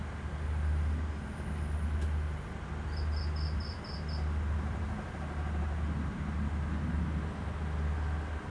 Koh Lipe, Thailand - drone log 01/03/2013
fan, cicada, distant fishing boat engine at night
(zoom h2, binaural)
1 March, 03:10